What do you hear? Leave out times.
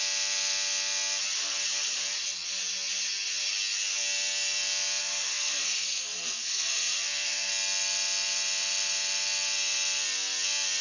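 Electric toothbrush running with a continuous buzz.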